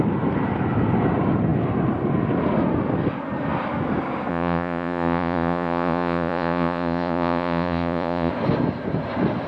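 Twin-engine Airbus A320-family jetliner flying over on final approach with its landing gear down: steady jet-engine noise.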